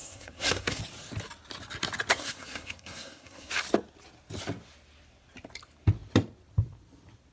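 Handling noise from a cardboard shipping box being opened: a run of rustles, scrapes and light clicks, then three sharper knocks about five and a half to six and a half seconds in as a stack of hard plastic PSA graded-card slabs is lifted out and handled.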